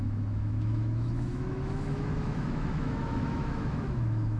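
A 2003 GMC Sierra pickup's engine and its belt-driven mechanical clutch fan running loud as the truck is given gas, with a rising whine. The pitch drops about four seconds in, then climbs again. The fan noise comes from the mechanical fan clutch that is to be replaced with electric fans.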